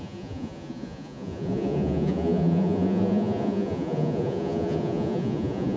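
A car's engine idling quietly, then pulling away from a standstill about one and a half seconds in. It grows clearly louder as the car accelerates, then runs on steadily.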